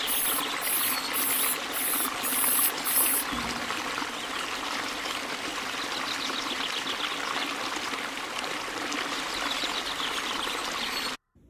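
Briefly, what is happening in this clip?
Short, choppy bursts of a brush scrubbing a bicycle wheel hub in soapy water.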